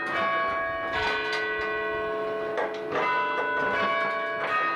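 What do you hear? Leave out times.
A tower clock's chiming mechanism.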